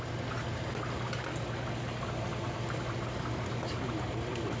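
Large pot of cabbage soup simmering and bubbling, over a steady low hum. A few light clicks and taps come as fried chicken pieces are handled and dropped into the pot.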